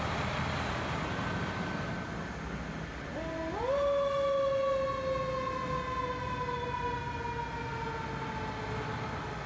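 A fire truck drives away with its engine running. About three seconds in, its siren winds up quickly, then slowly winds down in pitch as the truck moves off.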